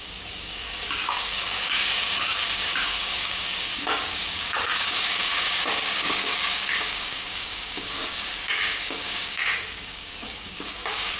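Soaked toor dal sizzling as it hits hot oil and onion-tomato masala in a kadhai. A steady frying hiss runs under the sharp clicks and scrapes of a metal ladle stirring against the pan.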